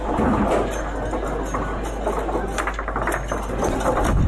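Table football in play: the ball clicking off the players and the table walls, and the rods rattling as they are slid and spun, with many scattered sharp clacks.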